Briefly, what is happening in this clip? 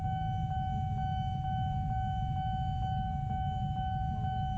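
Railway level-crossing warning alarm sounding one unbroken, steady high tone while the barrier is down, over a low rumble of idling traffic.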